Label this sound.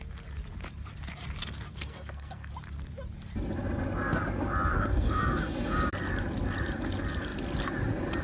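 water pouring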